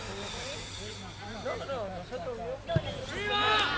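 Voices of players and people at the pitch side calling out, at a distance, during a rugby match, with a sharp knock about three seconds in. A louder shout follows just after the knock.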